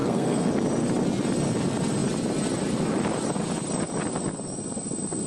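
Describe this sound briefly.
Hexacopter's six electric motors and propellers running, heard up close from on board, with a steady high whine over the rotor noise as it comes down onto grass.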